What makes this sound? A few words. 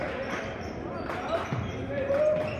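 basketball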